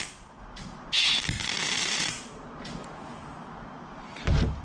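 Wire-feed MIG welder arc crackling on aluminum in short passes: one burst cuts off just after the start, and a second burst of about a second follows. A brief low bump near the end.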